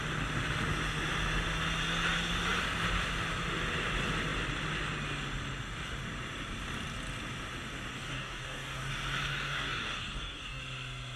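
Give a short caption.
Suzuki GSX-R750's inline-four engine running at steady revs on the move, its note dropping and climbing back a few times through the curves, under a steady rush of wind noise that swells now and then.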